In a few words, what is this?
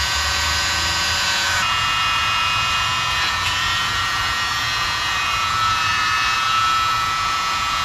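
air pump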